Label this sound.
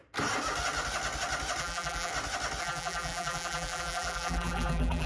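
lawn tractor engine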